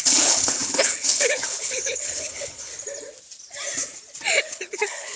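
Young girls' voices calling out loudly without clear words, in two spells with a short lull between.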